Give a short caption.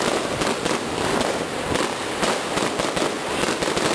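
Fireworks going off in a rapid, unbroken crackle of overlapping pops and bangs.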